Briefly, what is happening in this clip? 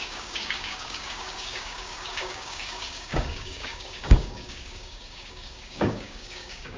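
Water running and splashing as a steady hiss.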